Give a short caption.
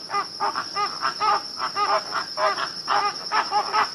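A flock of flamingos calling.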